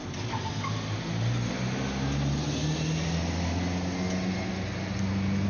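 Z3-class tram's traction motors humming as it pulls away from the stop, the hum rising in pitch as it gathers speed.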